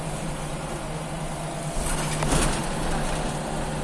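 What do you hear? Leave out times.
Scania CL94UB city bus engine and drivetrain heard from inside the passenger cabin.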